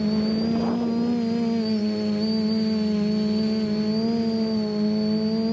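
Quadcopter's electric motors and propellers humming steadily as heard from on board, with a thin high whine above. The pitch wavers slightly as the craft holds and turns in the air.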